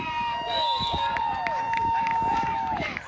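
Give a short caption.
Voices of spectators and coaches calling out across a floodlit flag football field, with no clear words, over a low steady hum.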